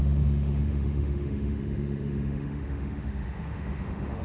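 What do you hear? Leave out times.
A motor vehicle's engine hum.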